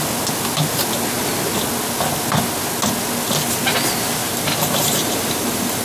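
Clear acrylic model parts clicking and tapping as they are handled and fitted together by hand: a click about half a second in, two sharper clicks about two and two and a half seconds in, then a few lighter ticks.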